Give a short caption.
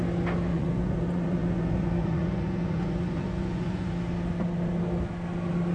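Steady drone of the party boat's engine running, a low hum with a higher overtone over a low rumble, with a few faint ticks scattered through it.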